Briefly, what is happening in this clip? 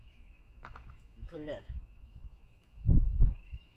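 Knocks and bumps from an RC airboat being handled on a wooden dock, over a faint continuous high chirping.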